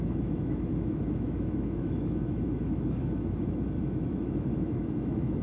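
Steady cabin noise of a Boeing 737-800 in flight, heard from a seat over the wing: a low, even rumble of the CFM56-7B engines and rushing air.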